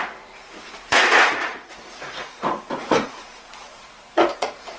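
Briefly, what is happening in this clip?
Hands handling the parts of a Technics SL-1200 turntable: a series of separate knocks, sharp clicks and short rustling bursts as the plastic dust cover comes off and the platter and slipmat are set back on.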